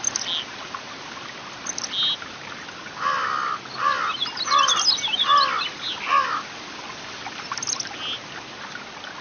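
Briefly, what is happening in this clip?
Small birds chirping and calling in short, scattered phrases.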